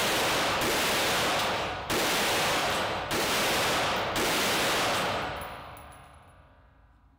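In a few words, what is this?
rifle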